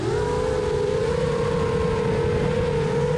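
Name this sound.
drone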